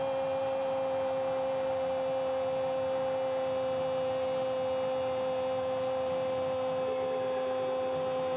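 Football commentator's drawn-out 'gooool' goal cry: one long held note at a steady pitch, sagging slightly near the end, over faint stadium crowd noise.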